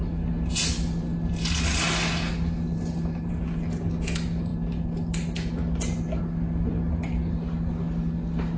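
The screw cap of a glass bottle of sparkling mineral water being opened: a sharp click, then about a second of hissing as the carbonation escapes, and a few faint clicks afterwards.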